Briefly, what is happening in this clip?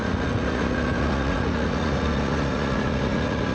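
ATV engine running steadily while riding at road speed, its pitch sagging and rising a little now and then as the speed changes.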